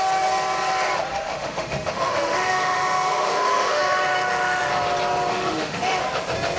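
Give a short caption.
Steam locomotive's multi-note chime whistle blowing the grade-crossing signal.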